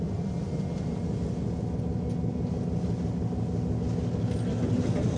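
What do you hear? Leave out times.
Trawl winch machinery lowering fishing gear.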